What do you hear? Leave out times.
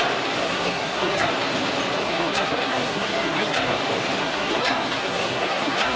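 A Longford batch-count collation line feeding a Shanklin HS4 wrapper running steadily.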